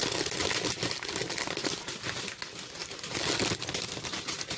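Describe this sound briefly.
Clear plastic gift wrapping crinkling and tearing as it is pulled off a box by hand, in irregular bursts of crackling with sharp loud peaks.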